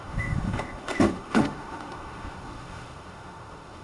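Toyota Prius door being opened by its handle: two sharp clicks from the handle and latch about one and a half seconds in, the second louder. A faint high beeping comes just before.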